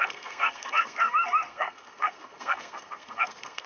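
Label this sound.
coyote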